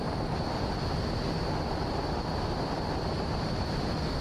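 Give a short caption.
Aviat Husky A-1C light aircraft in cruise flight: the engine and propeller run steadily, mixed with wind rushing over the microphone and a steady high whine throughout.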